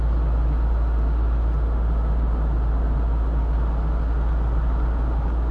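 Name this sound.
car interior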